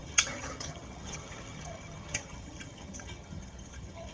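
Small sharp clicks and soft eating sounds as a cooked rice-field snail is picked at in its shell with a toothpick and then sucked out of the shell. The sharpest click comes about half a second in, with fainter ones every second or so after it.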